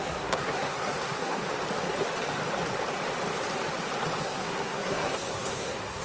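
Small mountain creek rushing steadily over rocks, cutting in suddenly, with a few sharp clicks on top.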